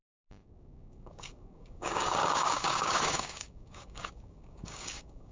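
A sneaker crushing a heap of puffed snacks on a hard floor: one loud crunch lasting about a second and a half, then a few short crackles as the crumbs are ground under the sole.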